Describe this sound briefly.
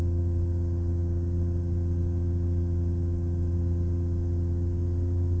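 Rotax 582 two-stroke engine and propeller of a Chinook Plus 2 ultralight droning steadily in flight.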